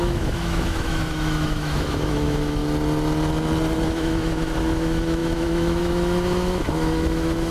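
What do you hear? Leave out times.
Kawasaki Ninja ZX-10R's inline-four through an Akrapovic full-system exhaust, running while being ridden under light throttle.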